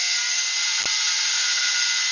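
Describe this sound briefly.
Table saw running and cutting through a screwed-together wooden box with laminate panels: a steady whine with the hiss of the blade, and a few faint clicks.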